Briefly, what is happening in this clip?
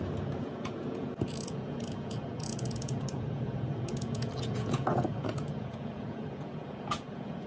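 Stanley hot glue gun trigger clicking as glue is squeezed out, with wooden craft sticks clicking and tapping as they are handled and set down on a wooden board.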